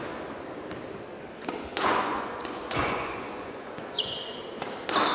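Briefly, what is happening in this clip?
Squash rally.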